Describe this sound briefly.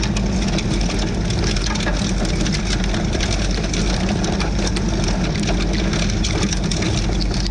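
Kubota LX2980 front-mount snow blower's auger and fan churning through snow, over the steady running of the Kubota LX2610 tractor's three-cylinder diesel engine under load.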